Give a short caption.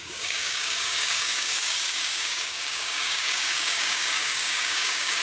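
Chopped cabbage sizzling in a frying pan as it steam-fries in the water it gives off, with a steady high hiss.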